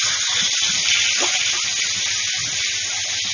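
Chopped onion, curry leaves and green chilli sizzling steadily in hot oil in a kadhai as they are sautéed.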